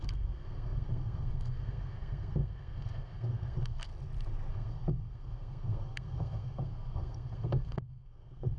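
Outrigger canoe under way: wind buffeting the microphone, water splashing against the hull, and the crew's paddle strokes catching the water about once a second. There is a brief lull in the wind near the end.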